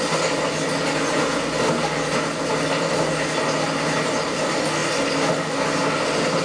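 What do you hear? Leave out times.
SEM Model 2-SSD solid-state media disintegrator and its filtration system running under load while USB thumb drives are fed in and cut: a steady mechanical hum with many small clicks and rattles from the drives being shredded in the cutting chamber.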